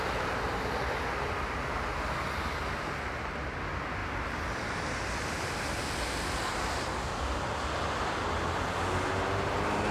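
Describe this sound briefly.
Road traffic on a wet street: a steady hiss of tyres through water, swelling as cars pass one after another.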